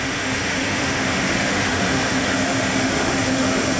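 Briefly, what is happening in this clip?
C-17 Globemaster III's turbofan jet engines running with a steady whine.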